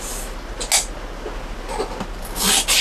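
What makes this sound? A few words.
pouring chocolate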